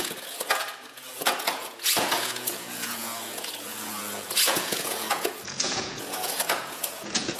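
Three Beyblade Burst spinning tops launched from a hand launcher into a plastic stadium. They then spin with a steady whirr and knock against each other, giving repeated sharp clacks.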